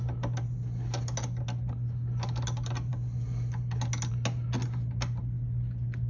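Irregular metallic clicks and clinks of two wrenches working a nut on the golf cart controller's B-negative battery-cable terminal as it is tightened. A steady low hum runs underneath.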